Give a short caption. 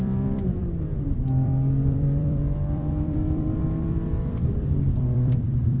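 BMW E46 M3's S54 inline-six, fitted with a K&N intake and Megan Racing exhaust, accelerating through the gears of its manual gearbox.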